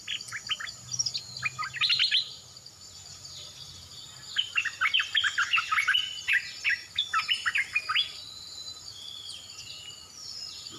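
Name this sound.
bulbul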